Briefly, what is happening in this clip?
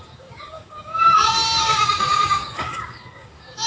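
Livestock bleating over and over.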